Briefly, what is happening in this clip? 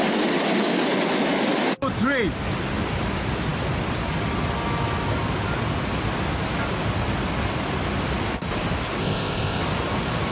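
Fast mountain stream rushing over rocks in white-water rapids, a loud, steady noise.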